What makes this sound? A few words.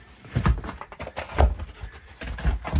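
door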